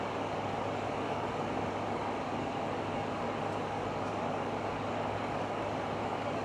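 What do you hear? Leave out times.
Steady engine and road noise of a 1985 Hobby 600 motorhome on a Fiat Ducato base, driving at highway speed and picking up from about 70 to 90 km/h.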